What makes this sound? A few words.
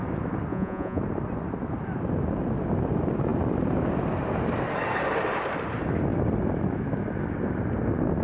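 wind noise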